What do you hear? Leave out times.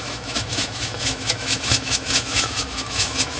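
Seasoning shaken from a shaker over pasta in a skillet.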